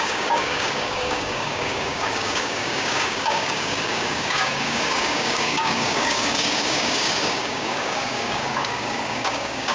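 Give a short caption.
Clear plastic popcorn scoop scraping and clicking across a perforated stainless-steel popcorn-machine tray, with popped popcorn rustling as it is scooped.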